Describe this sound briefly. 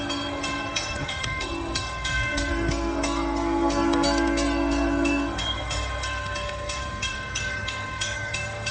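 An approaching VIA Rail passenger train's horn sounding over a steadily ringing level-crossing bell.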